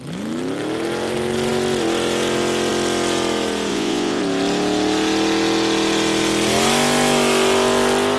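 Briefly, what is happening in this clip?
Drag cars doing burnouts: an engine revving with wheels spinning.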